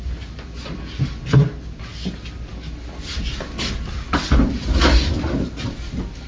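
Household handling noises: one sharp knock about a second in, then a cluster of softer bumps and thuds around four to five seconds in as a wooden bedroom door is handled.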